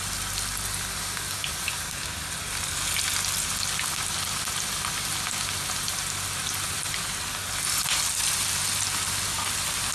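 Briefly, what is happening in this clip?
Onion and gram-flour batter fritters deep-frying in hot oil in a pan: a steady sizzle with scattered pops and crackles, swelling louder several times.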